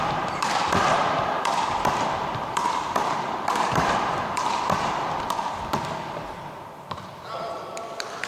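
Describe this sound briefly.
Rubber big-ball handball struck back and forth in a one-wall rally: repeated sharp smacks of the ball off hands.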